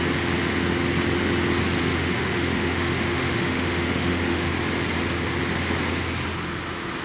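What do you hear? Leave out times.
Single-engine light aircraft's engine and propeller running steadily in flight, heard from inside the cockpit over a steady rush of air.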